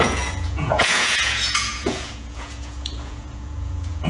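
A 1/8-inch steel plate scraping and clanking against a hand-operated sheet-metal brake as it is worked free: a knock, then a loud scrape about a second in, another knock about two seconds in and one near the end. A steady low hum runs underneath.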